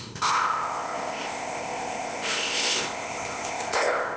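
Electric roller shutter door motor started from a wall button. A sharp clack about half a second in, then a steady motor hum with the running noise of the metal slats, and another clack near the end.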